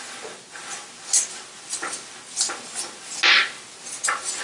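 Dremel flex shaft coupling being screwed by hand onto a Bosch GRO 12V-35 rotary tool: scattered light clicks and rubbing as the threads and cable are handled, with one sharp, louder click about three seconds in.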